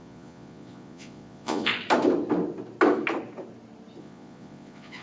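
Cue striking the cue ball, then a quick run of sharp clacks of pool balls hitting one another over about two seconds, the loudest about three seconds in.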